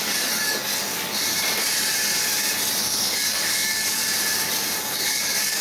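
Servo motors of small Bioloid walking robots whirring in on-off stretches of about a second each as the robots step about, a hiss with a thin whine in it.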